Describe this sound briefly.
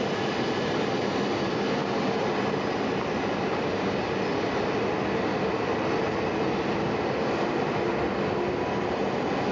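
Tohoku Shinkansen train, an E3 series set coupled to an E5 series, pulling out of the platform and running past at increasing speed: a steady rolling rumble and running noise.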